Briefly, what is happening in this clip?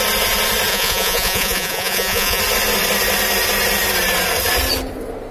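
Cordless drill running, its bit boring into the copper end header of a boiler heat exchanger.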